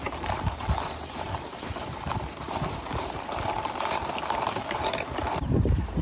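Footsteps on asphalt as a person walks a small dog on a leash: irregular light taps of shoes and the dog's booted paws. About five seconds in, the sound changes abruptly to louder, deeper thumps.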